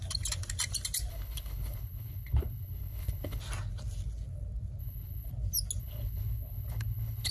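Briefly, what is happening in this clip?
Small precision screwdriver clicking and scraping on tiny screws as they are driven into a MacBook Air logic board: scattered sharp ticks and taps, a few louder clusters, over a low steady hum.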